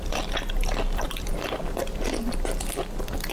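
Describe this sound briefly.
Close-miked eating: a person chewing and crunching on spicy braised fish picked off the bone by hand, with many small irregular wet clicks and crackles of mouth noise.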